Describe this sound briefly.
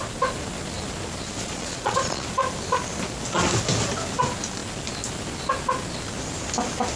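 A flock of domestic chickens clucking softly, with short clucks coming in scattered runs and a few sharp clicks among them.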